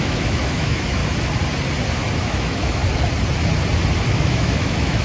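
Steady rushing noise of a thunderstorm's heavy rain and wind, even throughout.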